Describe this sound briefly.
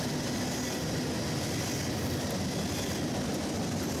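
Freight train cars rolling past close below, a loud steady rumble and rattle of wheels on the rails.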